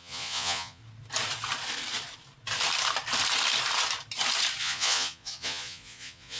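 Thin plastic sheet crinkling and rustling in bursts as hands fold and tuck it over bread tins. The loudest stretch comes about two and a half to three and a half seconds in.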